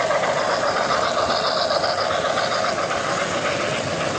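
Model trains running on three-rail track: a steady mechanical rumble of the locomotive motor and the wheels running over the rails.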